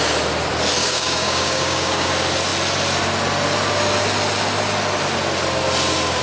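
A fire engine's diesel running steadily while pumping, under a steady hiss of water from a hose stream spraying onto a fire truck.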